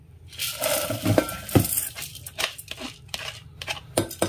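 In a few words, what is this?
rice pouring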